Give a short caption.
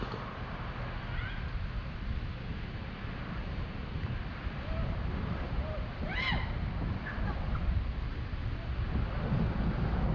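Wind rumbling on the microphone of a camera carried on a moving bicycle, with faint distant voices.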